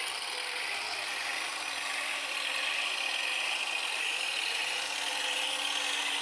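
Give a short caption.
Heng Long Tiger I 1:16 RC tank driving: a continuous rasping, rattling run of its electric drive, metal gearboxes and tracks, mixed with the engine noise of its built-in sound module.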